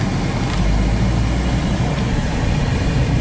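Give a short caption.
Steady engine and road noise inside a moving car's cabin.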